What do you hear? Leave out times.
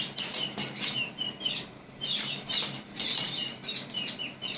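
A rat caught in a small trap, struggling on brick paving: the trap clatters and scrapes in quick irregular clicks, with short high chirps repeating through much of it.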